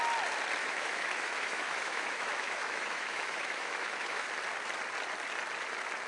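A large crowd of thousands applauding, a steady dense clapping that eases off slightly near the end, with a brief whistle or call right at the start.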